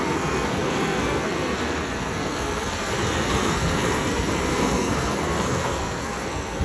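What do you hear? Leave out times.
Gulf surf washing onto the beach, a steady rush of breaking waves that swells and eases slightly, with some wind on the microphone.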